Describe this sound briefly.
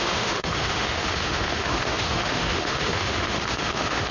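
Steady rain falling on garden plants: an even hiss made of many small drop hits.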